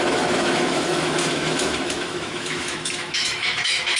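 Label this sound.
electric motor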